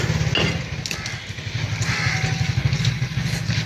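A small engine idling with an even low throb. Two sharp clicks about half a second apart come near the start.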